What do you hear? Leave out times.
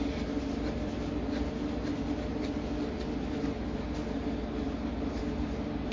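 Thinning shears snipping through matted ear fur.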